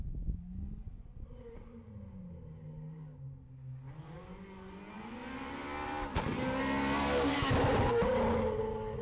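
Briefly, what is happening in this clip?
Rally cars driven hard on a tarmac stage: engines revving up and down through gear changes as they approach and pass.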